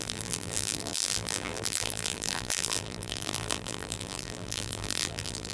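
Plastic wrapping crinkling, in a few short sharp bursts: the loudest comes a little over a second in and another near three seconds in.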